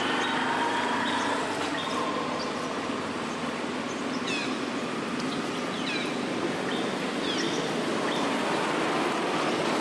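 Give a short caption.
Steady rushing outdoor background noise, with short high chirps of small birds now and then.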